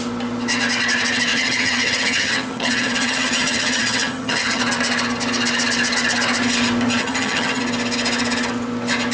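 A flat metal file rasping across the end of a wooden axe handle held in a vise, in long two-handed strokes with brief pauses between them. A steady low hum runs underneath.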